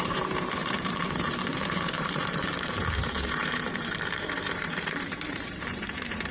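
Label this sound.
pouring water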